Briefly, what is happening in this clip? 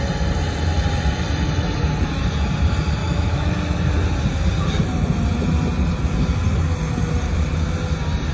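Diesel engine of a Cat 323GC excavator running steadily as it works, a deep low rumble with a few faint tones drifting slightly in pitch.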